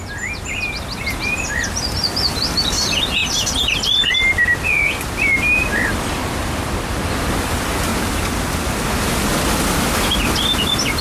Soundscapes > Nature
A recording at RSPB Campfield marsh.